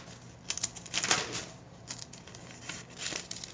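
Bible pages being turned by hand: a string of quick, irregular papery rustles.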